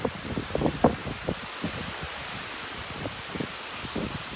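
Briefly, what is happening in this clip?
Wind buffeting the microphone in uneven gusts over the wash of small waves lapping at the shoreline.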